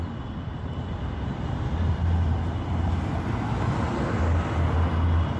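Roadside traffic noise: a steady wash of passing vehicles that swells a little toward the middle, with an uneven low rumble of wind on the phone's microphone.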